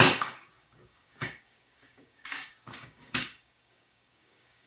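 A few short clicks and knocks, the loudest right at the start: the hands of a wall clock being popped off their spindle and handled on the table.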